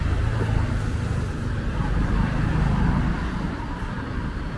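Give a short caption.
Street traffic: vehicle engines running and passing, a steady low rumble that swells a couple of times as vehicles go by.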